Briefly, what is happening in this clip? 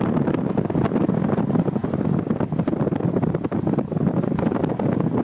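Wind rushing through the open window of a moving car, buffeting the microphone in a loud, continuous fluttering rush.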